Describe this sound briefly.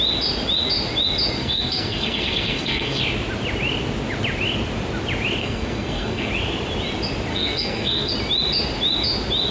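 Several songbirds singing in a spring birch wood.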